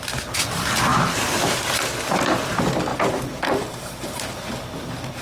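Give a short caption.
Clicks, knocks and rattles of a push seeder and a clear plastic tray being handled.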